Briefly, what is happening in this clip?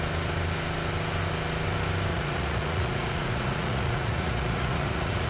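Pressure washer running steadily, a constant droning hum with a few fixed low tones and their overtones.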